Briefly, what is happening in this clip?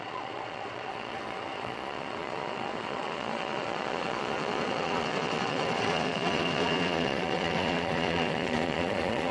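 Diesel-hydraulic class 112 locomotive and its coaches passing by.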